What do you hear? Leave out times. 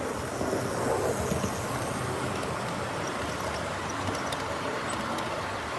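Liliput model container train rolling past on its track.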